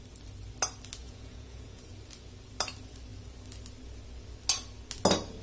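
A metal spoon clinking sharply against metal cookware, four or five separate clinks with two close together near the end, as a little oil is spooned over a dosa on the pan.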